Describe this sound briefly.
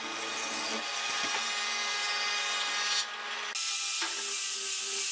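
A hollow-chisel mortising machine running as it cuts into wood, with a steady motor hum.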